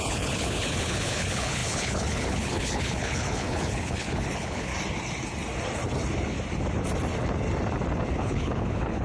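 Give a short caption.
WDP3A diesel-electric locomotive passing close by.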